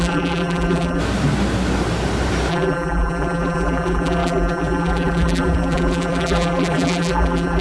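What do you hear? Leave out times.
Steady background noise with a constant low electrical hum, faint indistinct voices and a few soft clicks.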